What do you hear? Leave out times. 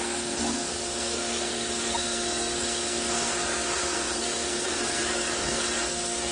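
Electric pressure washer running steadily, its motor and pump whining, with the spray hissing against a car's underbody.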